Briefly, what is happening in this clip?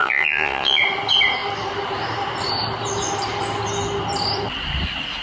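Small wild birds chirping and singing in woodland.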